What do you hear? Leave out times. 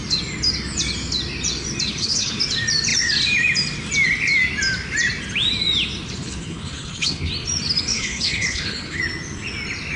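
Several birds chirping and singing at once, faint.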